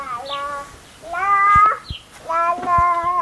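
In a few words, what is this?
child singing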